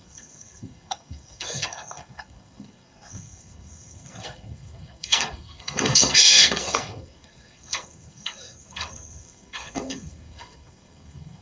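Rabbits moving about on loose bedding: scattered light clicks and scuffles, with one louder rustling scuffle about six seconds in.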